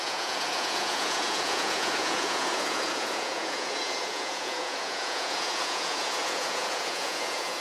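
Autorack freight cars rolling past close by: a loud, steady rush of steel wheels on the rails.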